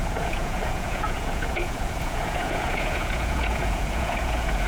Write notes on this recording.
미조항 대왕태나무 2번 방문_Giant bamboo 2nd visit